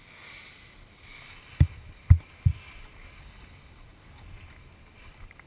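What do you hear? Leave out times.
Handling noise on a paraglider harness-mounted camera.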